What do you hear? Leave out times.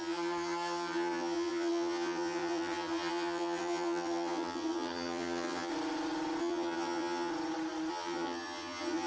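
The four Sunnysky 2207 2100kv brushless motors and propellers of a 250-size racing quadcopter whining steadily in flight, heard from on board.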